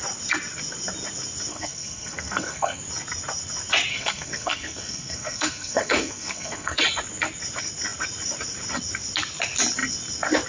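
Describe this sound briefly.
Close-miked eating sounds from a man eating rice and meat curry by hand.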